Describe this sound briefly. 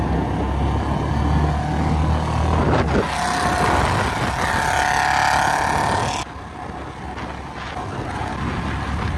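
Royal Enfield Bullet single-cylinder motorcycles with loud exhausts accelerating hard in a race, the engine note stepping up and down as they pull through the gears.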